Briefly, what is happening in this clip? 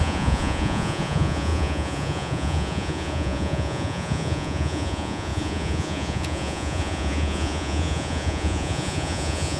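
City street traffic.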